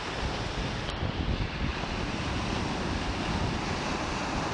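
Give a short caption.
Ocean surf washing steadily, with wind buffeting the microphone in a low rumble.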